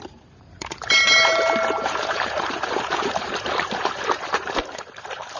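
Light clatter of plastic toys, then a ringing ding about a second in that fades over a second or so, over muddy, foamy water sloshing and splashing in a tub as a toy truck is scrubbed by hand.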